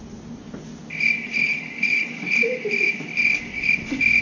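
Cricket chirping, starting about a second in: a steady high trill pulsing evenly, about two to three pulses a second.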